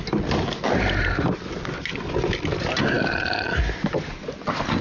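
Knocks and clicks of fishing gear being handled on a boat deck, as a landing net holding a gag grouper is moved and a plastic fish measuring board is picked up. Two brief pitched, voice-like sounds, about a second in and about three seconds in.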